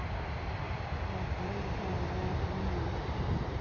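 Wind buffeting the phone's microphone: a steady, gusty low rumble with some faint higher sounds over it.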